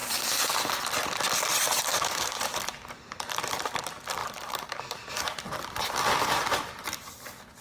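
Potato chip bag crinkling and tearing as it is pulled open by hand. The crinkling is loudest over the first two seconds, then comes in sparser crackles that die away near the end.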